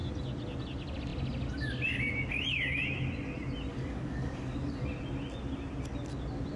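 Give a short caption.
Twin-engine jet airliner passing low overhead, its engines a steady low drone.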